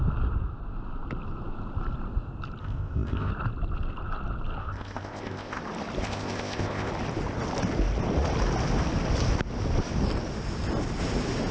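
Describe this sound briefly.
Ocean surf rushing and splashing around a camera at water level, with wind buffeting the microphone. The rush changes character abruptly several times as the camera passes through whitewater and spray.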